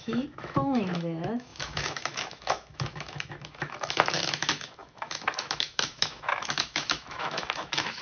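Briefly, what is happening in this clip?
A cut Cricut Infusible Ink transfer sheet being weeded by hand.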